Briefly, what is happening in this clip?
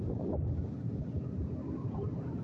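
A Bajaj motorcycle's engine running steadily at low road speed, heard from the rider's seat, with wind rumbling on the microphone.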